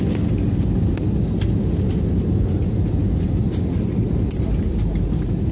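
Cabin noise of an Airbus A320-family airliner in its landing rollout: a steady, heavy low rumble of engines and tyres on the runway, with a few light rattles.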